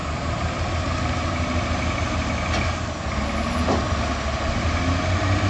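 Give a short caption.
Wheel loader's diesel engine running hard with a steady pulsing hum as the machine drives up with a loaded bucket.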